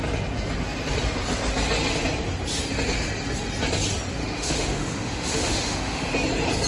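CN double-stack container freight train passing the level crossing: a steady, loud rumble of wheels on rail, broken by a few sharper clacks.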